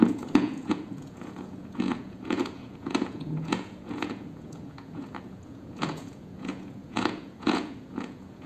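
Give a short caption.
A chunk of dry white chalk being bitten and chewed: a steady run of sharp, irregular crunches and crumbling.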